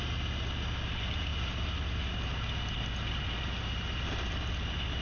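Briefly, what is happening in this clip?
Motorcycle engine running steadily under way, with wind and road noise rushing over the bike.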